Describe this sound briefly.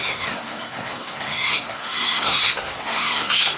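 Parrots calling in several short squawks and screeches over a steady hiss of rain.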